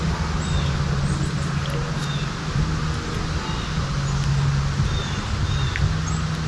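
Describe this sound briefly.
Ear of sweet corn being shucked by hand: husks rustling and tearing, with short high chirps and clicks over a steady low hum.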